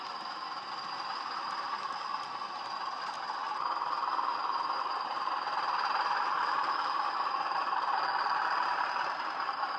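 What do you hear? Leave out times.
Bachmann Class 20 model locomotive's DCC sound decoder playing a Class 20 English Electric diesel engine sound through small speakers as the model runs past under power, with a steady high whistle over the engine note.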